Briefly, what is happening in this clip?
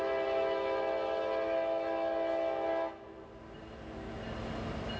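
Diesel locomotives hauling a loaded coal train, engines rumbling as they approach.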